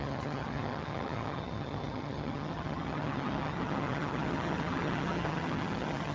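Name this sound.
traffic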